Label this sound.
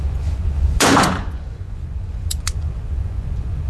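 gunshot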